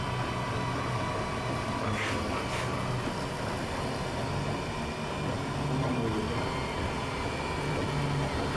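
Stepper motors of an open-frame 3D printer humming in low tones that change pitch as the print head and bed move, over the steady whir of the hotend cooling fan. Two sharp clicks sound about two and two and a half seconds in.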